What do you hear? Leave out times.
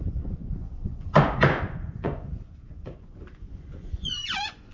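A wooden 2x4 knocked and shifted into place across a Jeep's cargo area.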